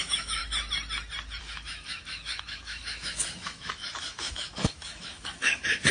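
Laughter: quick, rhythmic snickering, with a single sharp click about four and a half seconds in.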